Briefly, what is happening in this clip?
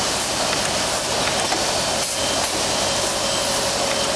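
Plastic bag-making machine (Hyplas HP-DBS-28ABSR-EC) running steadily: a continuous mechanical hiss and rumble with a constant whine, as the plastic film web feeds through its rollers.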